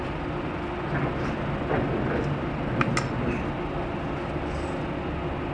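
Steady room background noise, a low hum with hiss. About three seconds in come a couple of small sharp clicks as the small battery-powered device is handled.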